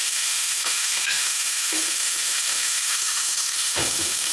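Hot ghee-and-oil tempering of fenugreek, cumin and curry leaves sizzling steadily in a small tadka pan, with chopped coriander just added. A few light utensil knocks come through it, the fullest about four seconds in.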